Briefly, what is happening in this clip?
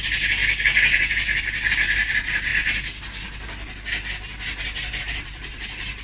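Charcoal and pastel sticks scratching across a stretched canvas in rapid hatching strokes: a continuous dry, rasping scratch that swells louder and fades back several times.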